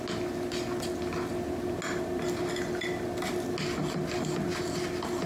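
A utensil clinking and scraping against a glass mixing bowl while stirring thick cornbread batter, with a few scattered sharp clicks, over a faint steady hum.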